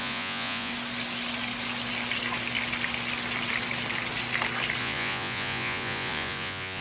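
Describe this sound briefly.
Milkfish (bangus) frying in hot oil in a nonstick pan.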